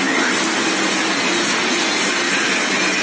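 Electric blender running steadily, grinding corn kernels into a paste.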